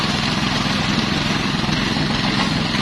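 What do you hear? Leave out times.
Small engine driving a portable rice thresher, running steadily and without a break as bundles of rice stalks are fed into its drum.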